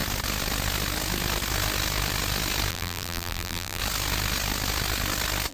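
Spark-gap Tesla coil powered by two microwave oven transformers firing: a loud, steady, harsh buzz from the spark gap and the arcs, with a low hum underneath. It cuts off suddenly near the end.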